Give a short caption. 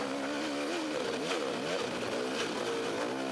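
KTM two-stroke enduro dirt bike being ridden on a trail, its engine rising and falling in pitch again and again as the throttle is opened and closed over the terrain.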